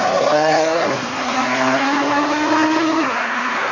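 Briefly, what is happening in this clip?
Aston Martin DB11 engine accelerating past.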